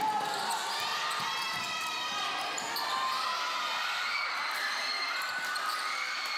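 Game crowd in a gym shouting and cheering, many voices at once, over a ball bouncing on the court floor.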